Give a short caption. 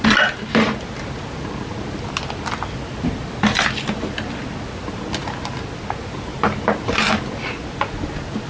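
Gritty potting mix being scooped with a spoon and poured into a plastic plant pot to bury a Zamioculcas tuber while repotting.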